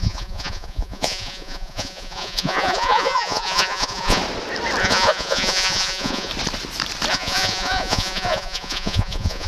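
Voices calling out during an airsoft skirmish, with a few sharp clicks and pops of airsoft guns firing, the loudest snap about halfway through.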